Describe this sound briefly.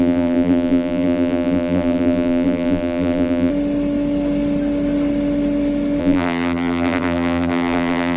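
Rice-puffing roaster machine running with a steady mechanical hum.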